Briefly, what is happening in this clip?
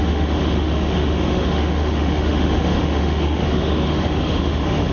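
Light-aircraft engine and propeller drone picked up by onboard cameras, in three cut-together clips.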